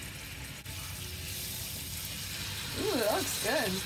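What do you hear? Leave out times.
Steak sizzling in hot oil and a soy-sauce and balsamic marinade in a frying pan, a steady hiss; the soy sauce in the marinade is catching and burning a little.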